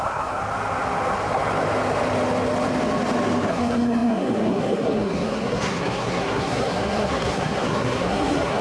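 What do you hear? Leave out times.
NZ EF class electric locomotive and Overlander passenger carriages passing on a curve.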